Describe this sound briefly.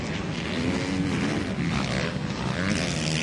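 Motocross bike engines revving as the bikes race the dirt track, several engines overlapping, their pitch rising and falling with the throttle.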